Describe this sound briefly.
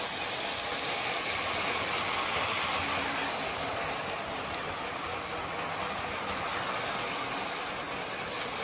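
Lionel model trains running on track laid over carpet.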